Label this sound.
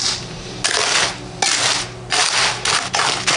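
trowel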